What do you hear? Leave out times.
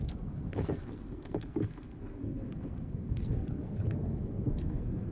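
Wind buffeting the microphone and water lapping against a sit-on-top kayak's hull, with scattered small knocks.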